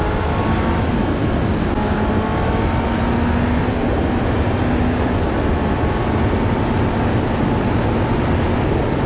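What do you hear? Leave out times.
Kawasaki Z900's inline-four engine running under way, its pitch climbing slowly through long pulls and dropping back at each gear change, over a strong rush of wind noise.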